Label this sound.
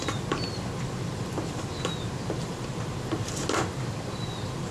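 camera parts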